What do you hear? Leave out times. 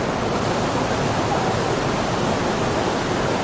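Small waterfall and mountain stream rushing steadily over rocks.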